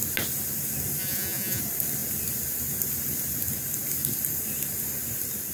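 Wood campfire burning with a soft hiss and scattered crackles, one sharp pop about half a second in.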